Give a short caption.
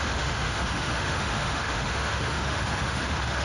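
Fountain water pouring from a row of spouts and splashing into the pool below: a steady, even splashing hiss.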